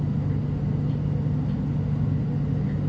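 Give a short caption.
Glassworking torch burning steadily at a lampworking bench: a constant low hum with a rushing noise that does not change.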